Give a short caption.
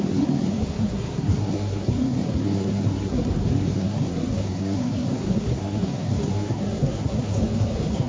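Distant engine drone: a low, steady hum.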